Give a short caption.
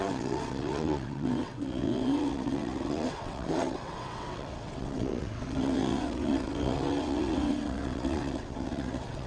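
Dirt bike engine ridden hard off-road, its pitch rising and falling constantly with throttle and gear changes, with a few short knocks among it.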